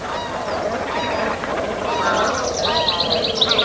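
A flock of geese honking. Single calls come about once a second, then a denser run of higher, quicker calls follows in the second half.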